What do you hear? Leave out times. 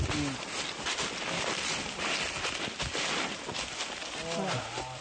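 Dry leaves and twigs crackling and rustling as hikers push through dense brush, with footsteps on leaf litter.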